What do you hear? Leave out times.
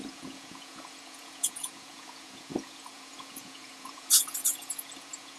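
Wet mouth sounds of lansones being eaten and peeled by hand: scattered soft wet clicks and smacks.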